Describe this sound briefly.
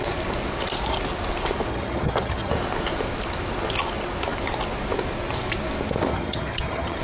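A man biting and chewing a double quarter-pound cheeseburger, faint, with many short wet mouth clicks and smacks spread through it. A weak steady hum sits underneath.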